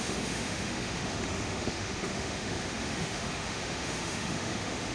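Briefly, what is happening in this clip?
Commuter train running along the track, heard from inside a passenger coach: a steady rumble of wheels on rail.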